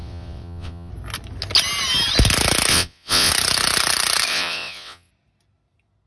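Impact gun hammering the new crankshaft pulley bolt of a Ford 2.0 TDCi diesel tight, in two bursts of about a second and a half each, with a wavering motor whine over the rattle of the hammering.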